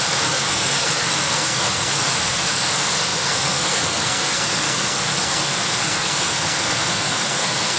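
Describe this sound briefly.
Waterfall of a fast mountain stream rushing steadily over rocks.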